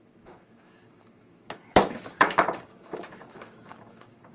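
Multimeter probe leads and meter being handled on a worktable: a cluster of sharp clicks and knocks about two seconds in, then lighter scattered taps. No continuity beep sounds.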